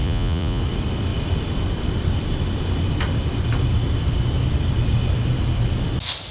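Insects chirping in a steady, evenly pulsing high trill over a low background rumble. It stops abruptly a little past five and a half seconds in, giving way to a rustle.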